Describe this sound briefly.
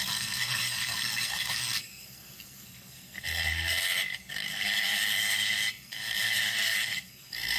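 High-speed rotary grinder with a burr cutting into a vintage Homelite XL922 chainsaw crankcase, trenching the transfer passages.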